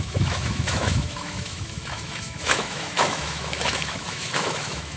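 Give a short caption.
Someone wading through shallow floodwater and pushing through dense leafy plants: water sloshing and splashing, with irregular sharp rustles and snaps of stems and leaves, over a low wind rumble on the microphone.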